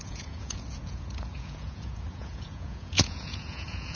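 A lighter clicks once about three seconds in, and near the end the fuse of a Blitz firecracker catches and starts hissing loudly.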